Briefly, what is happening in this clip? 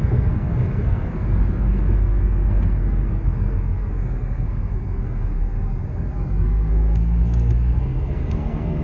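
Car driving along a road, heard from inside the cabin: a steady low road and engine rumble.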